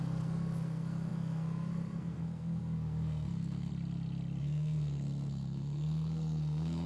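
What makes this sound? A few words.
sports car engine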